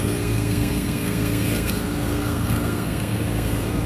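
A steady low machine hum, an engine or motor running without change.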